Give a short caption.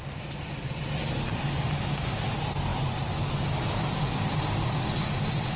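Road traffic heard from inside a car: steady engine and road noise with a low hum, a bus close alongside.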